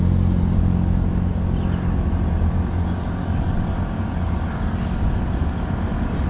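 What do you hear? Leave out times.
Motorcycle engine running steadily at road speed with wind and road noise, heard from on the moving bike.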